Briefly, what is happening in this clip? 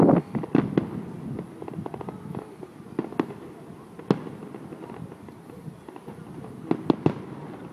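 Aerial fireworks shells bursting as sharp bangs.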